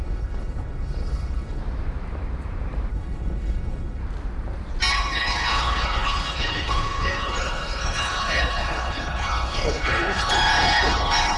Standing in front of the Cathedrale Notre Dame. The sound of the passing by traffic and steps on the stairway to the church - hen the sound of the hour bell play of the church.
international city scapes and topographic field recordings